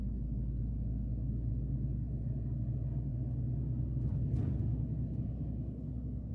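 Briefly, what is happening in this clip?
Diesel truck engine heard from inside the cab while driving.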